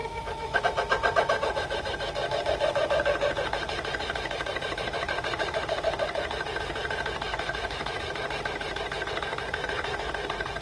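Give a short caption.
Small motor-driven DIY lathe turning a 15 mm steel bar with a carbide insert, taking a very light cut of about 0.1 mm.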